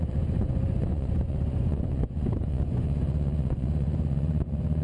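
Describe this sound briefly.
Kawasaki Vulcan 1700 Voyager's V-twin engine running steadily at cruising speed, heard from the moving bike with wind rushing over the microphone. The engine's pitch rises and falls gently a few times.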